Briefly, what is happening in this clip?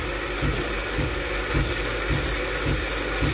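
Nespresso Lattissima One frothing milk and dispensing it through its milk spout.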